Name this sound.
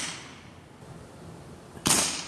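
air pistol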